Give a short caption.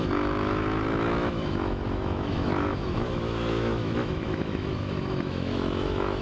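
Dirt bike engine running while ridden, its pitch repeatedly rising and falling as it revs and shifts through the gears.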